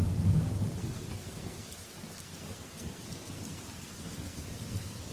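A rumble of thunder breaks in suddenly and dies away over a second or so, over the steady hiss of falling rain.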